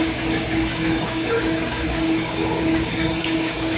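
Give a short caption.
Flatbed CNC cutting table working: the tool head moves in short stop-start strokes.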